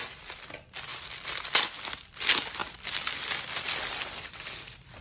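Clear plastic polybag crinkling and rustling as it is handled and opened and a T-shirt is pulled out of it, with two sharper, louder crackles about two and two and a half seconds in.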